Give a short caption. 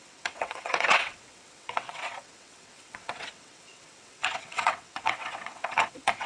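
Small metal parts of an all-metal V-twin engine model kit being handled and fastened.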